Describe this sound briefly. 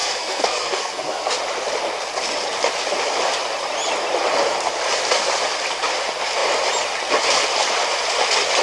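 African elephants wallowing in a muddy waterhole: a steady wash of water and mud sloshing and splashing, swelling and easing, with a few faint clicks.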